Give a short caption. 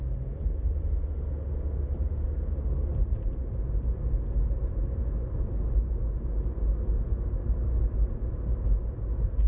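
Road and engine noise inside a moving car's cabin.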